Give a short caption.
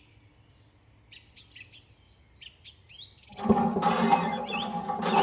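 Birds chirping over and over, with water pouring from a miniature water pump's spout into a small pond.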